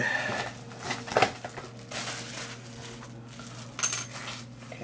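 Rustling and crinkling of a vinyl record's wrapping as it is handled and peeled open, with a few sharp clicks and taps.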